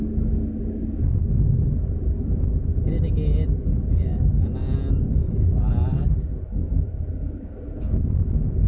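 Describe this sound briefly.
Steady engine and road rumble of a moving car, heard from inside the cabin, with indistinct voices breaking in now and then.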